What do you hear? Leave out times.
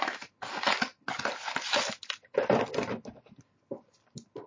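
Trading card pack wrappers being torn open and crinkled by hand, with cards slid out, in irregular bursts of tearing and rustling.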